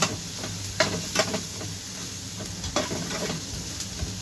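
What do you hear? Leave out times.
Sliced onions sizzling in a frying pan while a spatula stirs and scrapes them, with frequent clicks of the spatula against the pan.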